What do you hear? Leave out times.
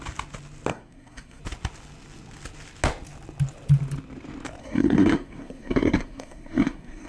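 Close-miked biting and chewing of a lump of fluffy white ice.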